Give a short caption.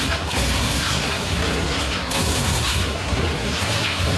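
Brochure saddle-stitching line running: a TB flex S 204 automatic stitcher feeding a palamides gamma502pro stacking delivery. A steady mechanical clatter over a low hum.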